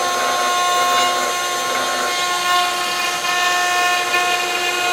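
Spindle of a Chinese CNC router running with a steady whine while a small ball-nose bit cuts a finishing pass in wood at a raised feed rate.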